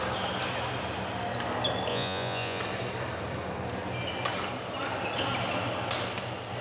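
Badminton doubles rally in a large hall: a few sharp racket hits on the shuttlecock, about two seconds apart, with shoes squeaking on the court floor between them. A steady low hum runs underneath.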